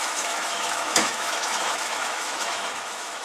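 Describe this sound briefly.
Chicken simmering and sizzling in broth in a stainless steel saucepan: a steady bubbling hiss with a few sharp clicks.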